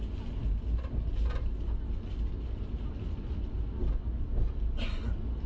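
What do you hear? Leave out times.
Shatabdi Express passenger coach running at speed, heard from inside the coach: a steady low rumble of the wheels and running gear.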